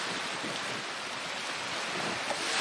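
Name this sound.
sea waves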